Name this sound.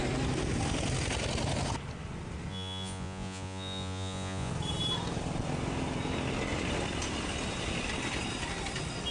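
road traffic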